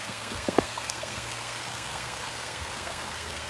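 Steady running water of a small stream, an even hiss, with a couple of short knocks about half a second in.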